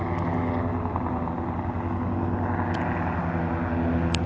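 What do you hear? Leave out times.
Small light helicopter flying overhead: a steady engine drone with a rapid rotor beat.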